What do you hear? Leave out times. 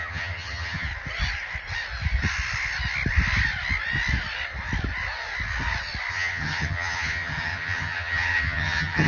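Black-headed gull colony calling: many harsh, overlapping calls with no break.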